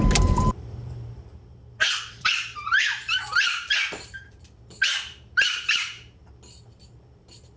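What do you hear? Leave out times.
A Pomeranian left home alone barks repeatedly in a run of sharp barks.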